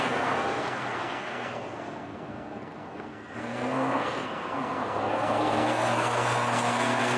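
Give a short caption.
Porsche 911 race cars passing one after another, their flat-six engines rising and falling in pitch as they brake, shift and accelerate.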